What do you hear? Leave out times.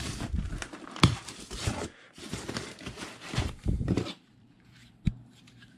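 Packing tape on a cardboard box being slit and torn away and the flaps pulled open.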